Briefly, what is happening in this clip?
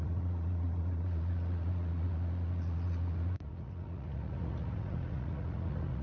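A steady low rumble with no speech.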